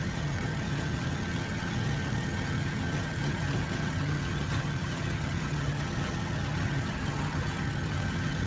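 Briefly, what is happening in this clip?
Engine of the vehicle being ridden in, running at a steady pace with a constant low drone and road noise, heard from on board while it travels down the highway.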